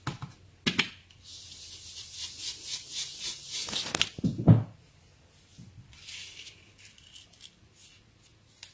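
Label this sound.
blending brush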